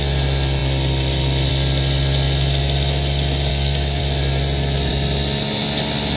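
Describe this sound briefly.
1950s TMY horseshoe electric motor with its brass gear train, started on a 3-volt battery and running with a steady whirring hum.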